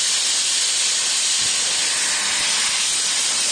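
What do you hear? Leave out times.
Plasma torch on a portable CNC cutting machine cutting through metal plate: a loud, steady hiss from the plasma arc and its air jet.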